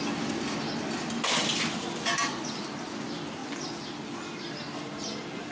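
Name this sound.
animal call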